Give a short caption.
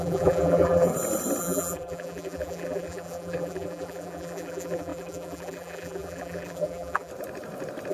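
Scuba diver's regulator heard underwater.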